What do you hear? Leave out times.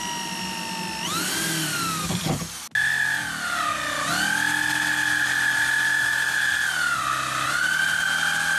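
Electric drill with a hole saw cutting through the top of a white plastic tank, its motor whine rising and falling as speed and load change.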